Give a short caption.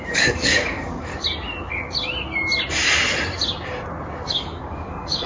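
Birds chirping in the background.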